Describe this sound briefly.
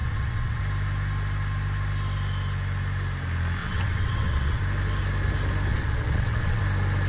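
Farmall Cub tractor's small four-cylinder engine running steadily while plowing snow, growing louder as it approaches, its note changing a couple of times along the way.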